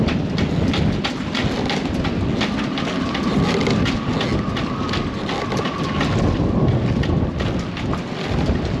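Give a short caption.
Blustery harbour ambience: wind on the microphone and choppy water around the boats, with a rapid, irregular patter of sharp taps.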